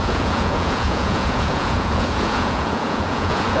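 Tropical-storm wind blowing hard and steadily, a loud rushing with a deep rumble where it buffets the car and the microphone, heard from inside the car.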